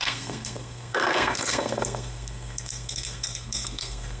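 Metal carburetor parts and tools clinking and clattering on a workbench, with a louder clatter a second in, then a run of sharp clicks near the end as a small ratchet wrench is worked on the Amal Monobloc carburetor body.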